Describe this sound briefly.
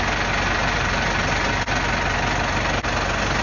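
New Holland TL90 tractor's diesel engine running steadily at idle, close by.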